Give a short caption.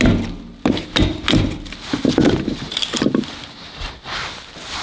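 Knocking and clattering of a wood stove's chimney pipe being handled and fitted.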